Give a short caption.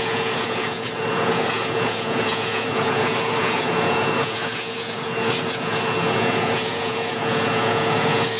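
A vacuum cleaner running steadily with a constant whine, its nozzle sucking debris out of a Dyson cleaner head and rubbing and scraping against the brush bar and plastic housing.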